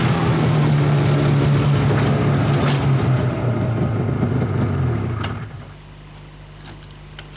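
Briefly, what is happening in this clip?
Lynx snowmobile's two-stroke engine running along a forest trail, its pitch rising and falling with the throttle.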